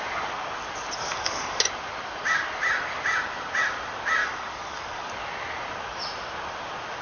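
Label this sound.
crow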